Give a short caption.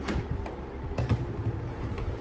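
Clear plastic toy bag crinkling and rustling as an action figure is worked out of it, with scattered sharp clicks.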